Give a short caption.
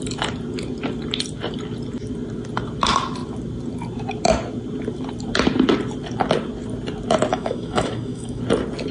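Close-up chewing of chunks of chalk soaked in water: irregular moist crunches throughout.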